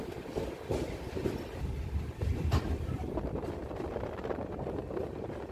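Passenger train running along the track, heard from aboard: a steady low rumble with a few sharp clicks and knocks from the wheels and coach.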